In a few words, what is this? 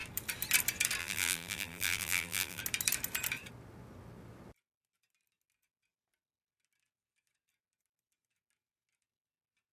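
chime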